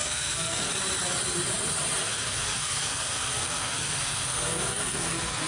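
A man blowing one long, steady breath through the mouthpiece of a JASTEK handheld breathalyzer: a breathy hiss that stops near the end.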